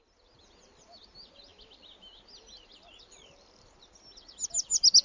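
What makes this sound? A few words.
bird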